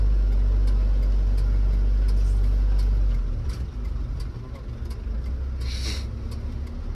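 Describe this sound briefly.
Cabin noise of a Mitsubishi Canter microbus's diesel engine pulling on a steep mountain road.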